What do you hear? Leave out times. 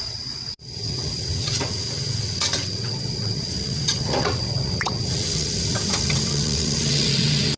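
Metal spatula stir-frying shredded young papaya in a wok: a low sizzle with scattered clinks and scrapes of the spatula against the pan.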